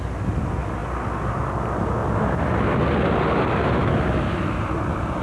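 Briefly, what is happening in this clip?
A vehicle passing.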